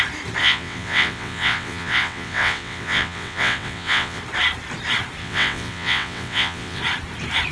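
Several people panting rapidly through the mouth with tongues out, like a dog: kundalini yoga tongue breathing, inhaling and exhaling from the diaphragm. The breaths come in a steady rhythm of about two a second.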